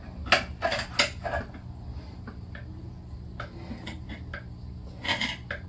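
Light metallic clicks and clinks of a 4L60E transmission's 2-4 band being worked into place over its anchor pin inside the case: a quick run of clicks about half a second to one and a half seconds in, a few scattered ticks, and another short cluster near the end.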